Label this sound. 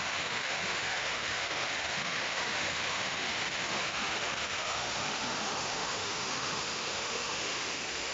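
waterfall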